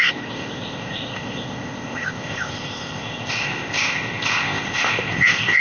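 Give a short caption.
Young domestic ducks peeping.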